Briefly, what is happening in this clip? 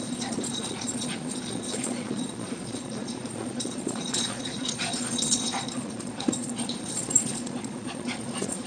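Two small dogs, a Shorkie and a Morkie, play-wrestling on carpet: scuffling with frequent small sharp clicks, and short dog noises of play.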